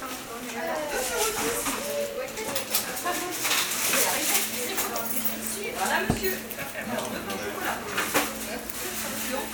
Tours, France - Noisy morning in the Cordeliers street
On a sunny sunday morning, bars and restaurants are slowly opening. Tenants clean the places. Peole are discussing with coffee, on a noisy atmosphere near the bakery. It's a lovely morning in the old city of Tours.